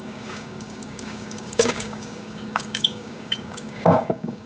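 Handling noises on a wooden board as oil is drizzled onto it to grease it and a ball of bread dough is taken in hand: a soft knock, a few small clicks, then a heavier thump about four seconds in, over a faint steady hum.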